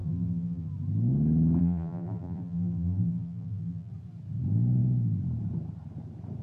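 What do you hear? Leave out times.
Toyota Tacoma pickup's engine revving up and dropping back again and again.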